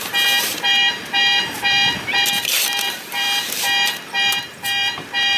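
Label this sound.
car alarm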